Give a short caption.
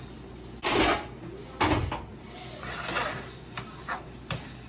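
Raw ground beef dropping into a frying pan.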